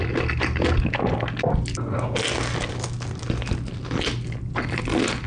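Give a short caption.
Close-miked crunching and chewing of a deep-fried Korean corn dog with a crisp breadcrumb-and-sugar crust under cheddar cheese sauce: rapid crisp crunches that keep going.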